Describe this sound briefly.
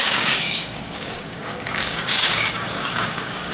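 Green husk leaves being torn and peeled by hand from an ear of sweet corn: a few separate rustling rips.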